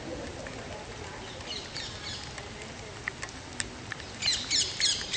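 Songbirds chirping and singing outdoors, with scattered short high calls and a quick, louder run of chirps about four and a half seconds in.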